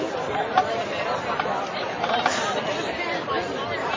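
Crowd of spectators chattering: many overlapping conversations at a steady level.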